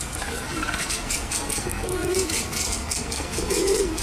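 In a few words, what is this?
dove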